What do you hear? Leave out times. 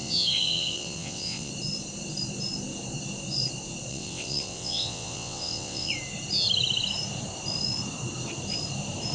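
Steady high-pitched trilling chorus of insects in a field.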